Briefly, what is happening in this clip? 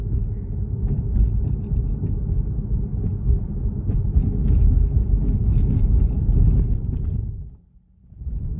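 Steady low road and tyre rumble heard inside the cabin of a Tesla electric car driving at low speed.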